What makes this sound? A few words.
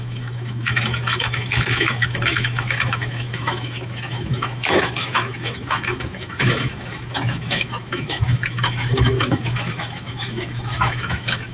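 clicks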